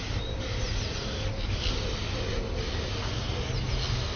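Aerosol spray can of gloss lacquer spraying in a hiss, in passes of about a second each broken by four brief pauses.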